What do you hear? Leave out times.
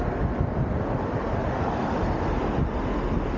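Wind buffeting the microphone over steady road and tyre rumble while riding a Super73-Z1 electric bike.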